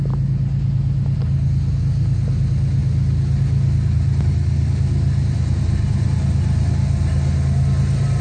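Engine of an approaching CSX diesel-electric freight locomotive running with a loud, steady low drone.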